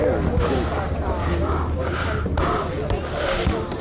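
About five sharp, separate thuds of blows landing, elbows and punches to the ribs of a fighter held on the ground, over faint voices of onlookers.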